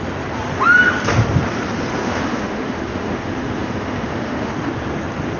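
Steady rush of a waterfall cascade, with a short high yell about half a second in and, just after it, the splash of a person diving into the pool, its spray hissing for about a second.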